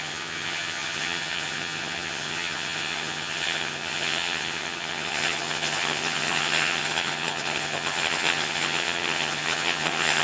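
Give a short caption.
TNT Hammer Head Shark firework fountain spraying sparks.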